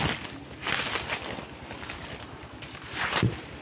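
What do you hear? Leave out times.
Dry palm fronds and leaf litter rustling and crackling as someone forces through a thicket, with sharp snaps and knocks from stems being broken and cut with a knife.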